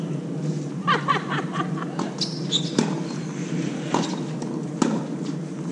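Tennis balls struck by racquets and bouncing on a hard court: sharp pops about a second apart through the middle, over a steady outdoor background with a few short squeaky sounds.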